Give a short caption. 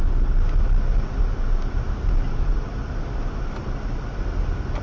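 Steady in-cabin road noise of a car driving on a snow-covered road, picked up by the dashcam's microphone: a loud, constant low rumble of tyres and engine.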